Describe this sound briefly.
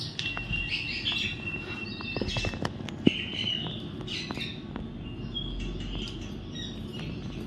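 Pet parakeets chirping and squawking in many short calls throughout, with a few sharp knocks.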